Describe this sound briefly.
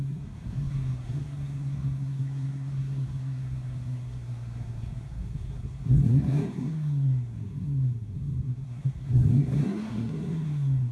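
Toyota 4Runner's 4.7-litre V8 through an aftermarket dual-tip exhaust.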